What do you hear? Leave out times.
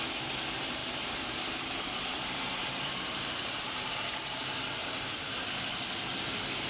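2009 Dodge Charger's Hemi V8 idling steadily.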